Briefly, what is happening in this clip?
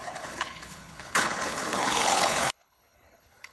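Skateboard tricks.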